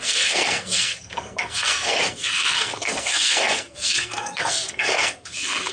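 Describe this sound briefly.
A short hand broom of coarse grass stalks sweeping water and muck across a wet brick-and-earth floor.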